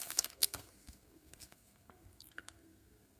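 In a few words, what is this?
card pack wrapper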